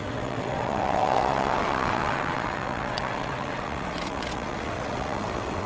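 3ES5K electric locomotive hauling a freight train, its rolling noise swelling about a second in and then running on steadily over a low hum, with a few brief high clicks around the middle.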